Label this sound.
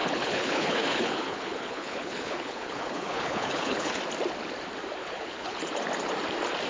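water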